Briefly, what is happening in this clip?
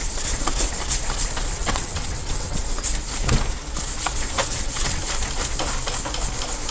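A cloth scrubbing back and forth on a MacBook's glass screen, wiping away the anti-glare coating that toilet bowl cleaner has loosened.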